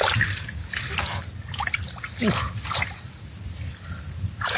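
Small splashes, drips and sloshes of muddy shallow water as hands grope through the mud and fish wriggle in it, coming as scattered short sounds.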